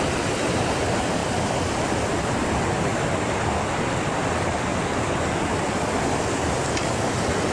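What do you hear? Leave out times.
Rocky mountain stream rushing over small cascades between boulders: a steady, close rush of whitewater.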